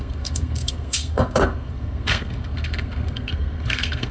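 Sharp metal clicks and clacks of hand-held wire strippers being worked on a wire, then a knock as the tool is set down on a wooden bench, over a steady low hum. The clicks come in a burst between about half a second and two seconds in, with a smaller clatter near the end.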